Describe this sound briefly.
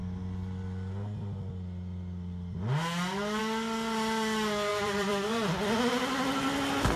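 A 2017 Ford Fiesta WRC rally car's turbocharged four-cylinder engine revving hard at speed. The pitch climbs and drops repeatedly through gear changes.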